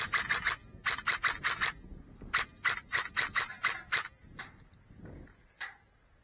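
Airsoft gun shots in three quick strings of sharp cracks, about six shots a second.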